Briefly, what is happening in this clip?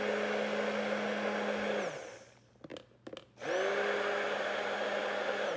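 Hand-held immersion blender running in a plastic jug of lemon curd, blending it smooth.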